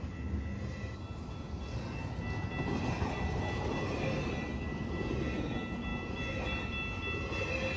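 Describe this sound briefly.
A long CN freight train rolling past.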